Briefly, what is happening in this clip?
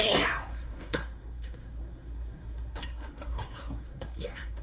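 Wire beaters of a hand mixer clicking and knocking against a stainless steel bowl and each other in scattered taps as they are lifted out and handled, over a steady low hum.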